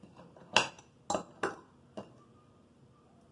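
A metal fork clinking against a dish four times in about a second and a half while a piece of food is speared and lifted.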